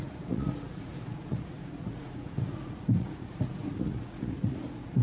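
Strawberry cake batter being stirred by hand in a bowl, the utensil scraping and knocking softly against the bowl roughly every half second, with two louder knocks about three seconds in and near the end, as the batter is worked free of lumps.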